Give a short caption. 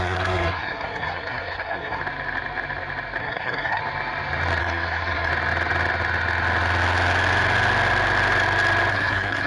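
Suzuki V-Strom 650's V-twin engine running at a steady cruise, heard close from the crash bars along with wind and road noise.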